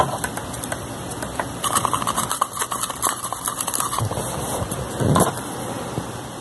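Cockatiel beak picking and chewing at a cardboard tube toy hung with plastic rings: scattered light clicks and taps, with a few sharper ones.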